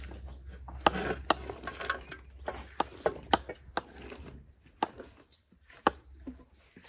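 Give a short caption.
Knife work on a wooden board while preparing fruit: irregular sharp taps and clicks of the blade, with handling noises between them.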